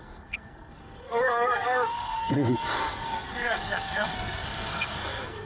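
Electric motor and propeller of an E-flite P-51 Mustang ASX radio-control plane whining as it taxis on grass. The pitch falls slowly over several seconds as the throttle comes down, with a faint steady high whistle above it.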